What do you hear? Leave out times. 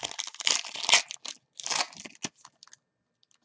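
Crinkly plastic wrapping of trading-card packaging being torn and crumpled in repeated bursts with short pauses between them.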